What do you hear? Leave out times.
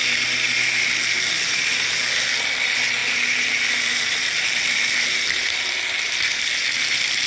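N gauge model train running along the track, heard close up from on board: a steady high-pitched whine and rush from its motor and wheels.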